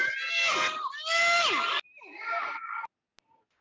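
Young children calling out loudly in high, falling voices over a video-call connection. The calls stop about halfway through, quieter voices follow, and a single click sounds near the end.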